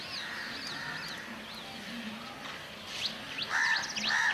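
Birds chirping: a string of short, high chirps, with two louder calls near the end.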